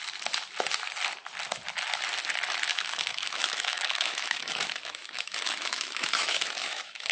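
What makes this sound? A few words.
plastic packaging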